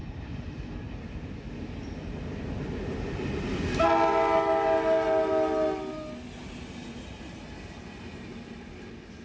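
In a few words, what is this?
locomotive horn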